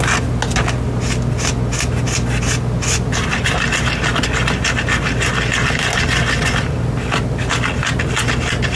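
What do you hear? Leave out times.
A small plastic spoon stirring and scraping a powder-and-water batter in a plastic candy-kit tray: quick, irregular scrapes and clicks against the tray.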